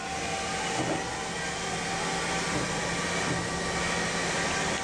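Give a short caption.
Steady running noise of machine-shop machinery: a dense mechanical hum with a few held tones.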